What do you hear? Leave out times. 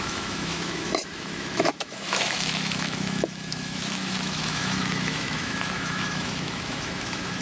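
A perforated steel ladle stirs and tosses cooked rice in a large metal pot: a steady scraping rustle of the grains, broken by about eight sharp clinks where the ladle strikes the pot's side.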